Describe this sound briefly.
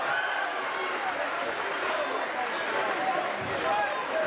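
Basketball dribbled on a hardwood gym floor during live play, under continuous overlapping crowd chatter that fills a large gymnasium.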